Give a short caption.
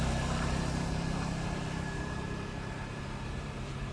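Small motor scooter engine passing close by and riding away.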